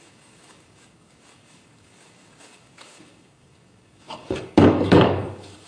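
Two cordless drills set down one after the other on a plywood deck: a light knock, then two heavy thunks about a third of a second apart.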